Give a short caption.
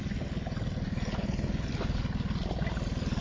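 Yamaha outboard motor idling with a low, even running note.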